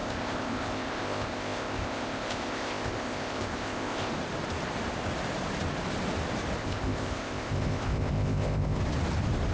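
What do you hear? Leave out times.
Steady wind noise buffeting the microphone on a moving boat, with water rushing past.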